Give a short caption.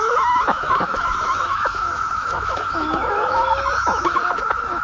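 Hens clucking in short, low calls over the steady high drone of a Brood X periodical cicada chorus.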